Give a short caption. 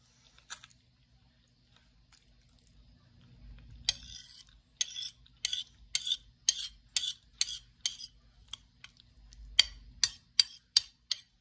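Close-up chewing of chicken on the bone.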